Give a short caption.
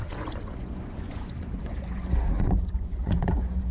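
Wind buffeting the microphone in low, uneven gusts, with water lapping against a kayak's hull on choppy sea.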